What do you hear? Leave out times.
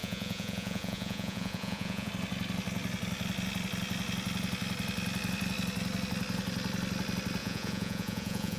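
1978 Honda Hawk II CB400T's air-cooled parallel-twin engine idling steadily through an aftermarket muffler.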